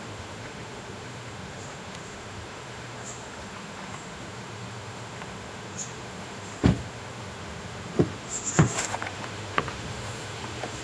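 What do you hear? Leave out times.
A chipmunk handling and nibbling peanuts close to the microphone: scattered sharp clicks and crackles.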